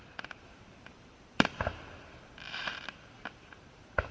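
Aerial firework shells bursting: two sharp booms, one about one and a half seconds in and another near the end, with smaller pops and a short crackle between them.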